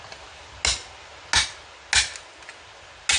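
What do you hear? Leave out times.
Repeated chopping strikes, a blade cutting into something on a hard surface.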